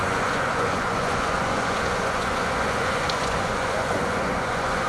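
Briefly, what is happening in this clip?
Steady distant city traffic hum, an even drone with no distinct events.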